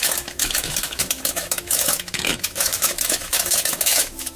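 Crinkling plastic foil blind-bag pouch being worked with the fingers and torn open by hand: a dense run of small crackles.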